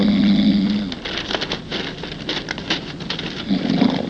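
A man snoring in his sleep: a drawn-out snore of about a second, then a run of rapid crackling clicks, and a shorter snore near the end.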